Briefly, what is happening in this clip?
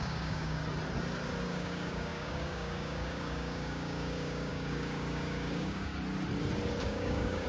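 Small gas engine of a pressure washer running steadily.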